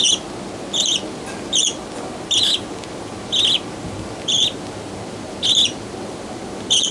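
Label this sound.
budgerigar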